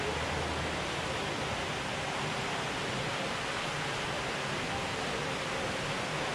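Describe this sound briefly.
Steady rushing noise of running water around a theme-park ride boat, with faint voices underneath.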